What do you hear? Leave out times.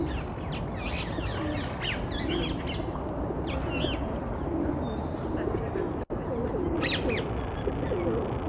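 Rose-ringed parakeets screeching in harsh, repeated calls.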